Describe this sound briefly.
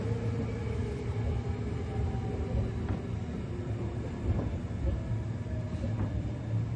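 Kyoto Municipal Subway 10 series train with armature chopper control running on the rails: a steady low rumble with a few short rail clicks and a faint motor-control tone that drifts slowly down in pitch early on.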